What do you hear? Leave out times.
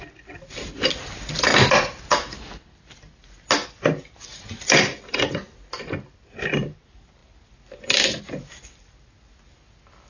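Flywheel puller being cranked against a snowmobile engine's flywheel: a string of separate metallic clicks and clanks from the wrench on the forcing screw and the pry bar bracing the flywheel, with short pauses between strokes. The flywheel is still stuck on its taper and has not yet popped off.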